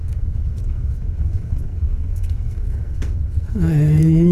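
A few light metallic clicks as a picked lock's core is pushed out of its housing with a brass follower tube, with one sharper click about three seconds in, over a steady low rumble. Near the end a man hums a long, slightly rising "mm".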